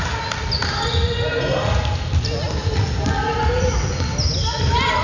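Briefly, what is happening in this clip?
A basketball being dribbled on a hardwood court: repeated sharp bounces throughout, with players' indistinct shouts and calls over them.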